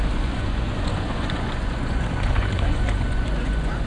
Airport Poznan - Lawica, out of the terminal - towards the plane
leaving the terminal and slowly walking towards the plane and up the stairs. passengers talking to the staff and leaving the handbags on the trolley.